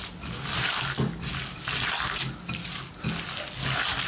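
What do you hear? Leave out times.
Hands kneading raw minced meat with chopped vegetables in a glass bowl: repeated wet squishing strokes.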